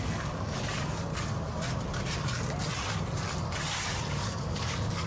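Footsteps of a person walking at a steady pace, about two steps a second, with a louder step about three and a half seconds in, over a steady low background rumble.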